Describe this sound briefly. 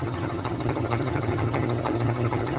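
Electric meat grinder running steadily with a loud hum, its auger forcing Orbeez water beads through the cutting plate.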